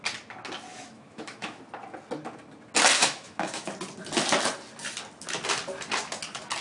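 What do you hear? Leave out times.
Empty plastic water bottle being mouthed and batted across stone tiles by a Rhodesian ridgeback: irregular crackling and clattering, in clusters of quick clicks.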